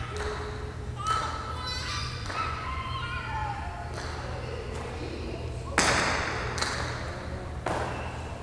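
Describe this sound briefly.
Jai alai ball (pelota) striking the court wall with two sharp, loud cracks, each with a short echo.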